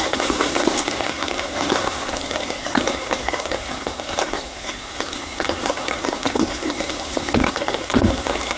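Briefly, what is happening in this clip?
Irregular light taps of raindrops on a fishing umbrella's canopy over a faint hiss.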